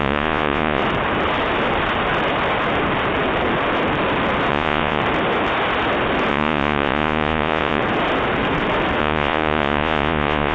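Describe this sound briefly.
Loud, steady rush of wind and road noise on the microphone of a camera riding on a moving vehicle.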